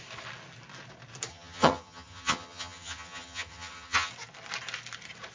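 Latex modelling balloons being twisted and rubbed against each other in the hands: a run of short crackling clicks, with a sharper knock about one and a half seconds in and a few more scattered after it.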